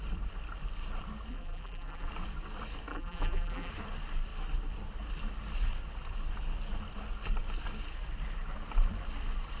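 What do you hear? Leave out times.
Water rushing and splashing past the hull and rudder of an inflatable sailboat under sail, with wind buffeting the microphone as a fluctuating low rumble.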